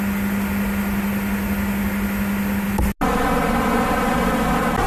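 Steady background hum and hiss with one constant low tone. About two and a half seconds in there is a sharp click and a split-second dropout where two recordings are joined. After it comes a different steady hum made of several even tones.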